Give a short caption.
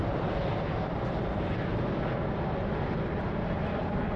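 Airbus A380's four Engine Alliance GP7200 turbofans at takeoff thrust during the takeoff roll.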